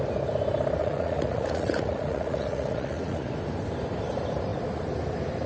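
One sharp click about one and a half seconds in as the telescopic whip antenna is fitted onto its bottle-wound loading coil, over steady outdoor background noise with a faint wavering hum.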